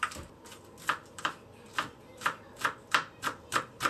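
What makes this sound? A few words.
knife chopping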